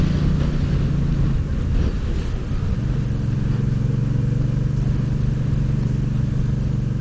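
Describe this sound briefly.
Motorcycle engine running steadily at road speed.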